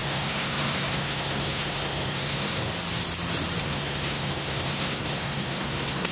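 Fried rice sizzling in a hot wok with no stirring: a steady frying hiss that eases slightly toward the end.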